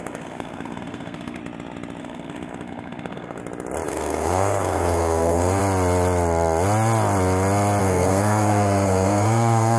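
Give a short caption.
Ryobi 14-inch chainsaw cutting through a stump flush with the ground.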